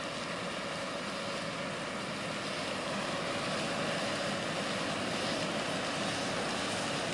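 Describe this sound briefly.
John Deere 9600 combine and John Deere 4640 tractor running side by side while corn pours from the combine's unloading auger into the grain cart: a dense, steady machine noise.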